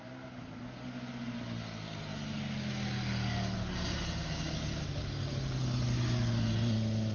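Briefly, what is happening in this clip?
Motorcycle engines passing on a winding road.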